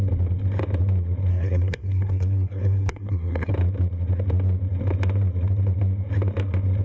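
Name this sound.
wind noise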